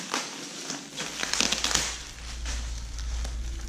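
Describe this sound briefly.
Paper packing material and crinkle-cut paper shred rustled and crumpled by hand inside a cardboard box, on and off with short pauses.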